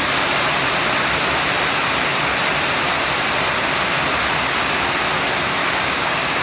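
Heavy rain pouring down, a steady even hiss that cuts off abruptly near the end.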